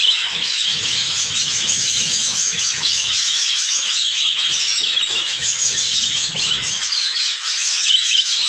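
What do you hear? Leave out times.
Budgerigars chirping and squawking in a dense, unbroken high-pitched chatter.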